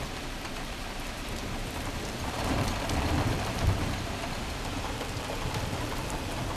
from/behind window, Mladinska, Maribor, Slovenia - rain
autumn storm, rain, thunder, drops on cars roofs
7 October 2012, 17:51